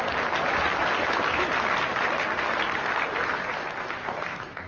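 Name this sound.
audience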